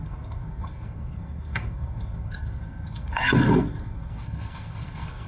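A woman drinking from a glass mug, with small mouth and swallowing clicks over a low steady hum, then one short loud vocal sound from her about three seconds in.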